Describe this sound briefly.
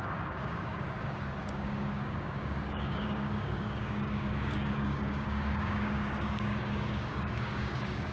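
A distant electric passenger train approaching on the main line.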